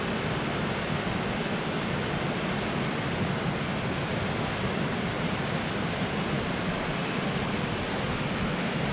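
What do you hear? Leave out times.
A small moorland stream, the headwaters of the River Barle, rushing and tumbling down a stony channel and over a cascade. It makes a steady noise of flowing water that changes in tone a few times.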